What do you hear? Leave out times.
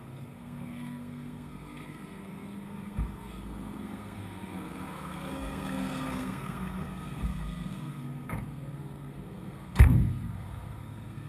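Car engine idling steadily.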